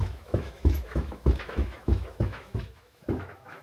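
A person climbing carpeted stairs: dull footsteps about three a second, easing off near the end as the top is reached.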